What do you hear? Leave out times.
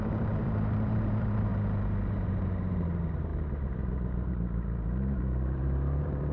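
Sport motorcycle engine running under way, with a steady rush of wind noise.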